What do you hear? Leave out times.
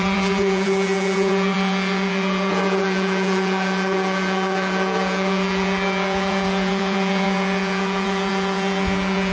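Bauer corded electric sander running steadily against the rusty, painted steel of a lawn mower deck, its motor humming at a constant pitch.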